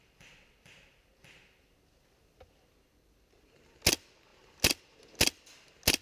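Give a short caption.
Airsoft gun firing single shots.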